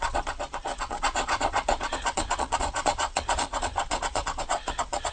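A coin scratching the latex coating off a paper scratch-off lottery ticket lying on a wooden table, in rapid, even back-and-forth strokes.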